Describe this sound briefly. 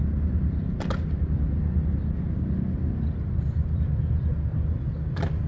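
Outdoor street ambience in a city quarter: a steady low rumble.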